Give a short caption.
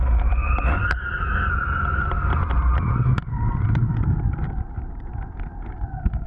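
Wind rushing over a kite-borne action camera: a low rumble of wind on the microphone, with a whistling tone that slowly rises and falls in pitch and scattered clicks and ticks.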